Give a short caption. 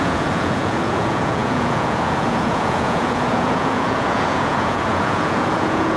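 Heavy machinery engine running over a steady wash of noise, its pitch drifting up and down.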